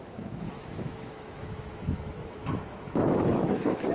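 Wind buffeting the microphone as a low rumble, with a faint steady hum underneath. About three seconds in it gives way abruptly to louder noise from a crowd of people outdoors.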